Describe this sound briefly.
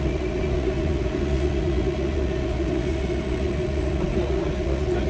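Interior sound of a Mercedes-Benz O405N2 city bus driving: the engine and drivetrain running with a low rumble and a steady whine, at a constant pace.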